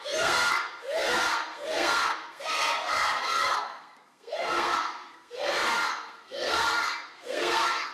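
A large group of taekwondo students shouting together in unison as they drill techniques, about ten short, sharp shouts in a steady rhythm with a brief pause about halfway through.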